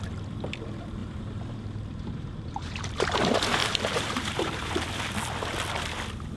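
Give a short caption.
Boat motor running with a steady low hum.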